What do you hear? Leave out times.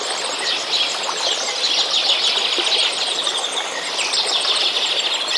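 Nature ambience: many birds chirping and singing over the steady rush of running water, with a fast, very high pulsing trill in the background.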